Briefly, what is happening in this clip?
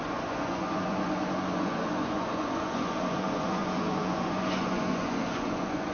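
Steady hum of a car ferry's machinery and ventilation heard inside a passenger corridor, a constant drone with several held tones.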